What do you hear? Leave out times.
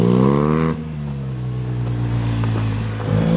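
BMW R 1250 R's boxer twin engine accelerating.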